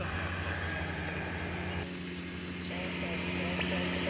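A steady low motor-like hum over hiss, with a faint voice of a calling station coming through the radio's speaker about three seconds in.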